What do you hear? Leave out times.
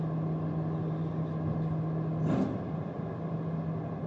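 Garbage truck engine running steadily out of sight.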